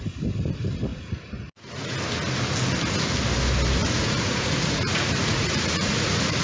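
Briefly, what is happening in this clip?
Cyclone-force wind gusting, buffeting the microphone in uneven rumbling surges.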